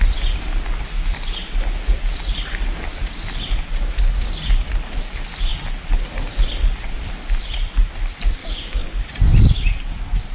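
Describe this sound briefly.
Outdoor riverside ambience: a steady high buzz.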